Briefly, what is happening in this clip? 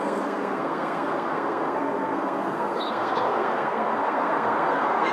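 A flock of seagulls calling, many short cries over a steady rushing background noise.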